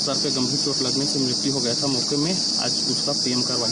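Steady, high-pitched drone of insects, with a man's voice talking over it.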